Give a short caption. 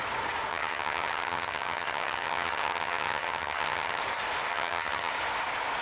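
Crowd of spectators clapping steadily, a dense, continuous patter of many hands.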